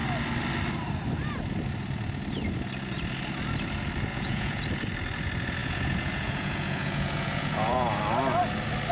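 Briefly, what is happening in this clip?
Yanmar tractor's diesel engine running steadily under load as the tractor churns on steel cage wheels through thick paddy mud, puddling the field.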